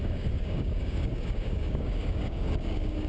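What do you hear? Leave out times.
BMW 3 Series engine pulling hard at track speed, heard from inside the cabin.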